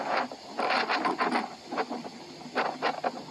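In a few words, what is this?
rubbing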